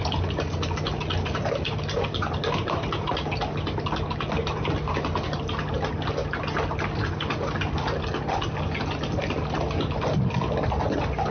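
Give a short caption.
Dogs eating raw chicken: wet chewing, licking and crunching of bones, heard as a dense run of small clicks and crackles, over a steady low hum.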